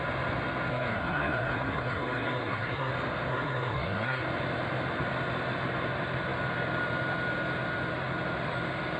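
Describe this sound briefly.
Shantui SD13 crawler bulldozer's diesel engine running steadily under load as the blade pushes a heap of soil, with a steady high whine over the engine noise.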